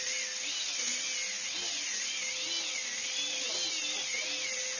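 Handheld electric disc sanders running against wooden planks: a steady motor whine with grit hiss, its pitch wavering up and down as the tools are pressed and moved over the boards.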